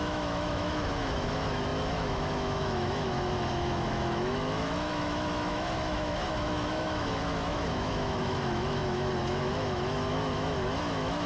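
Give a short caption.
Winged sprint cars racing on a dirt oval, their engines heard from across the track, rising and falling in pitch.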